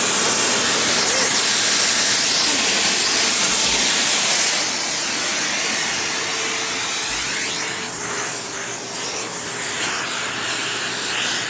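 Vacuum cleaner starting up suddenly and running with a loud rushing hiss as its nozzle is drawn through a husky's thick coat; the hiss eases and dulls a little about four and a half seconds in.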